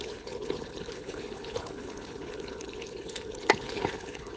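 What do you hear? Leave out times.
Cooked turnips and spinach being mashed with a wooden ladle in a clay pot: wet squelching and bubbling, broken by sharp knocks of the ladle against the pot's clay wall.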